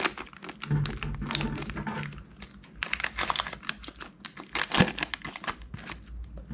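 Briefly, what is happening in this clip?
Thin plastic bag crinkling as fingers squeeze and peel soft red clay out of it, with sticky tearing as the clay pulls apart.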